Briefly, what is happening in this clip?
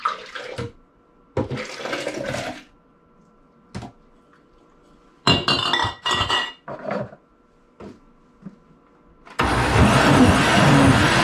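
Handling and pouring sounds as a jar of cooked soybeans is emptied into a countertop blender: several short clinks and knocks.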